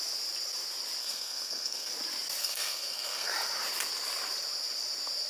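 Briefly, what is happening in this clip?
Steady, high-pitched insect chorus, a continuous buzz, with three short sharp clicks.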